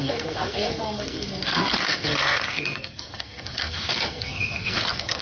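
Hot Wheels blister-card packages rustling and clattering against each other as they are handled and shuffled, loudest in a burst between about one and a half and two and a half seconds in.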